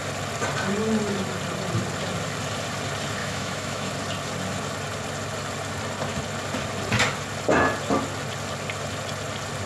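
Steady hiss and low hum of a pot of fresh tomatoes cooking on a gas stove. Two sharp knocks come about six and a half and seven and a half seconds in.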